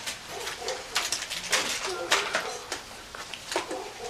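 Gift wrap and toy packaging being handled, crinkling and rustling in short bursts, with faint voices behind.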